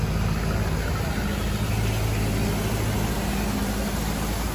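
A motor vehicle's engine idling with a steady low hum, over general street traffic noise.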